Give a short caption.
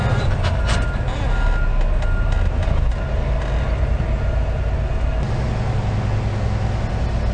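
Semi-truck tractor's diesel engine heard from inside the cab, a steady low drone as the truck drives slowly through a yard.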